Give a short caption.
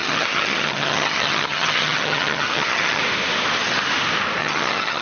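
Steady wash of crowd noise in a gymnasium during a basketball game, with no clear single voice standing out.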